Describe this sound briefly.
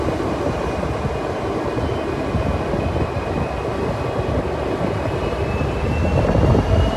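Diesel-electric locomotive's EMD 645 V12 two-stroke engine idling steadily.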